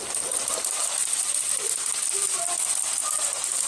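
Diced bell peppers and onions sizzling in a wok, a steady crackling hiss.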